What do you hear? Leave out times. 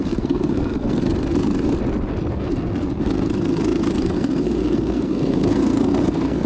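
Homebuilt electric tracked snow bike with twin NPC Black Max motors driving under load while towing a sled.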